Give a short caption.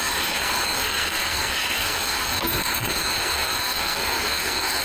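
Night chorus of crickets and other insects, a steady high trill.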